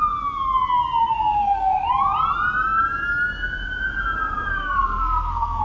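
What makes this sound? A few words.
siren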